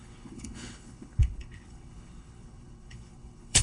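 Handling noises on a tabletop: a dull thump about one and a half seconds in, then a sharp knock near the end, the loudest sound, with faint ticks between.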